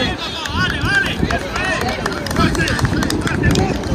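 Distant children's voices calling and shouting across the field, over a steady low rumble of outdoor noise.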